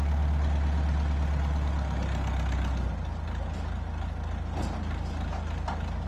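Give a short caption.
Massey Ferguson EX50 loader tractor's engine running steadily.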